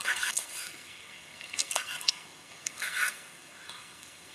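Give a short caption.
A knife cutting cleaned pork chitterlings on a wooden cutting board: about four faint, short bursts of slicing, with light taps of the blade on the wood.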